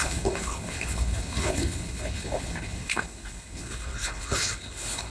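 Close-up chewing and mouth smacking of someone eating rice and smoked pork, with a few sharp wet clicks, the loudest about three seconds in.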